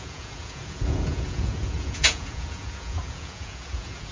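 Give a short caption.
Thunder rumbling over steady rain.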